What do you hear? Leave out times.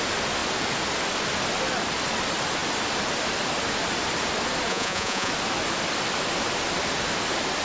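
Elephant Falls, a three-tiered waterfall swollen with monsoon water, pouring in a loud, steady rush with no let-up.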